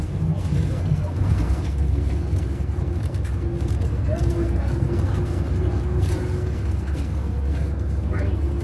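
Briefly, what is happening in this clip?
Leyland Panther rear-engined single-deck bus running on the road, its diesel engine drone heard from inside the saloon.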